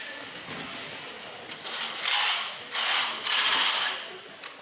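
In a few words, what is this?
cloth rustling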